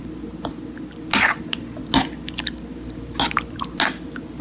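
Close-up mouth sounds of someone eating khao piak rice-noodle soup: four short, sharp slurps and chews about a second apart.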